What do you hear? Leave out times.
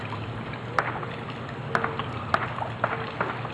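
Pool water sloshing and lapping in small, irregular splashes around a person standing in it, over a steady low hum.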